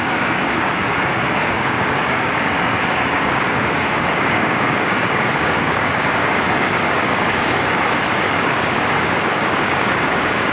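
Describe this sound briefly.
Steady engine-room noise from a running MAN B&W auxiliary diesel generator engine carrying about 75% load: an even, unbroken wash of noise with no change in level.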